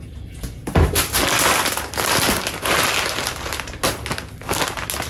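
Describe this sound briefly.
Irregular crinkling and rustling as something is handled, with a few sharp knocks.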